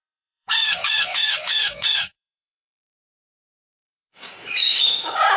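Parrots squawking: a quick run of five harsh squawks, a pause of about two seconds, then a busier stretch of mixed calls and chatter near the end.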